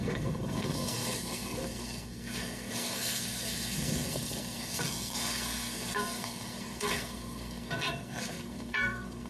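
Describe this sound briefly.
Metal spatula scraping and tapping against a cast-iron skillet while omelette eggs sizzle in the pan. Sharp clicks come scattered throughout.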